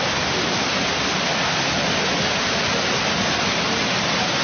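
Rushing water of a rocky stream pouring over boulders: a steady, even rush.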